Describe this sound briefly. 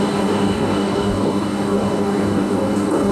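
Steady electrical hum of workshop equipment over a faint hiss.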